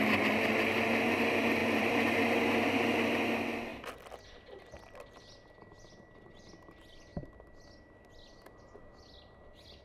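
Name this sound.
blender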